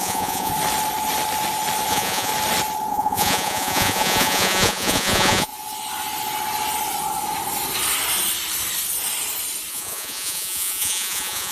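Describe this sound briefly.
Steam car-wash machine's hand wand hissing loudly as it jets steam onto a car's bodywork, with a steady machine whine and low rumble beneath.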